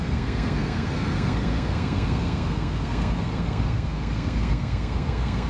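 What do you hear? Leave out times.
Steady low rumble of city street traffic heard from high above.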